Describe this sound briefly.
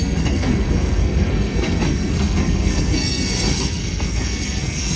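A freight train of boxcars and tank cars rolling steadily past. It is a continuous low rumble of wheels on rail.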